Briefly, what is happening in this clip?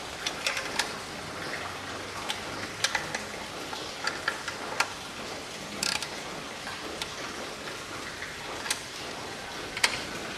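Torque wrench ratcheting in short, irregular runs of clicks while tightening the CVT oil pan bolts to 8 N·m, going round the pan evenly.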